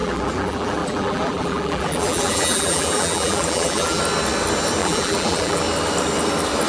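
Veneer glue spreader machine running: a steady mechanical noise from the turning rollers and drive, with a brighter high hiss joining about two seconds in.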